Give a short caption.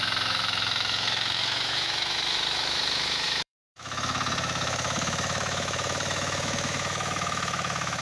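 Shrachi mini power tiller's engine running steadily as it pulls a trolley stacked with firewood.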